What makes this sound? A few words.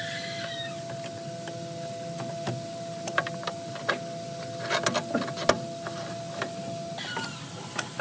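scissors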